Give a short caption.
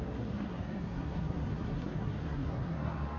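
Steady outdoor background rumble.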